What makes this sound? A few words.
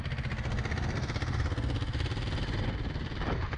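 ATV engine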